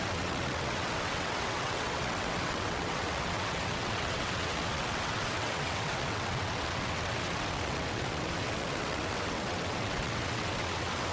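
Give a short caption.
RS-25 liquid-hydrogen/liquid-oxygen rocket engine firing steadily in a hot-fire test: a loud, even rush of noise that holds level without a break.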